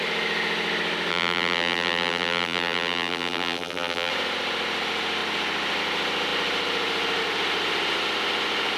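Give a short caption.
The Cummins N14 inline-six diesel of a 2001 International 9400i dump truck running.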